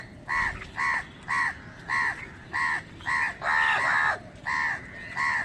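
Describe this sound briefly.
House crows cawing.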